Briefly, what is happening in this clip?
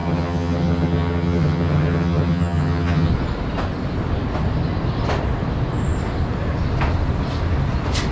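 Rail vehicle running: a steady low rumble with scattered clicks and knocks.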